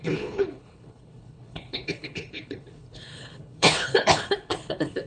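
A person coughing and spluttering, as if choking: a short cough near the start, a few small ones after it, then a louder fit of coughs about three and a half seconds in.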